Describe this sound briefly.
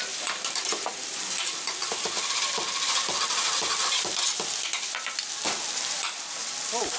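Lobster tails and butter frying on a hot steel teppanyaki griddle: a steady sizzle with many sharp clicks and taps.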